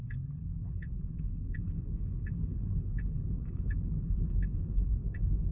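Low road and tyre rumble inside the cabin of a 2024 Tesla Model 3, an electric car, so no engine is heard. The rumble grows slowly louder as the car picks up speed through a left turn, and the turn signal ticks faintly about twice a second.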